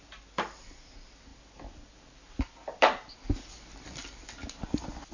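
Cardstock being trimmed and handled on a hard worktop: a few light knocks and taps of paper and tools set down, with a short swish of a cut about halfway through.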